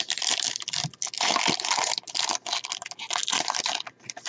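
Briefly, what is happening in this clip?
Foil trading-card pack wrappers crinkling and tearing open, and cards being handled, in three main spells of rustling with short pauses between them.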